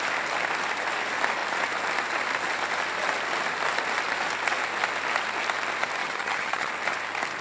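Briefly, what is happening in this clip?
Concert audience applauding.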